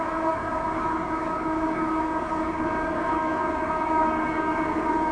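Diesel locomotives of a freight train working out of sight, heard as a steady droning hum with one clear pitch and a ladder of overtones over a low rumble.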